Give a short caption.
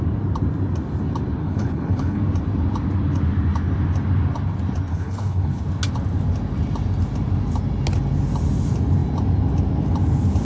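A car being driven: steady low rumble of road and engine noise.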